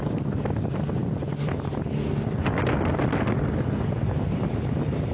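Speedboat's Yamaha 100 hp outboard motor running at speed with a steady drone, under heavy wind buffeting on the microphone and the rush of the wake.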